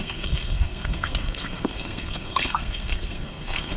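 Water sloshing and splashing faintly in an enamel basin as hands scrub a roasted mole carcass, with scattered small wet clicks and drips.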